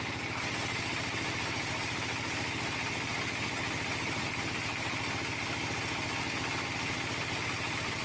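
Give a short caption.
Band sawmill running steadily, its blade ripping through a sonokeling (Indonesian rosewood) beam.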